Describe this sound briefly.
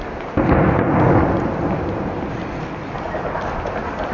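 Fireworks booming in the distance.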